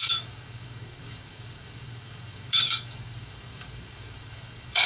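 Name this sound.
utensil clink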